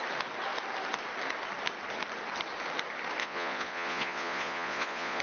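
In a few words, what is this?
audience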